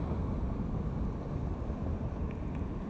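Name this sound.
city ambience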